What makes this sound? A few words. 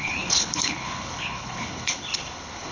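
rooster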